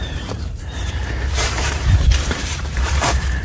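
Folding swivel ground-blind chair being raised from its laid-down position: quiet handling noise with a few soft clicks and knocks from the frame, and a low thump a little past halfway.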